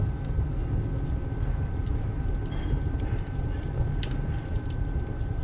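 Layered old-bakery kitchen ambience: a steady low rumble with scattered light crackles and clicks, and a faint steady high tone.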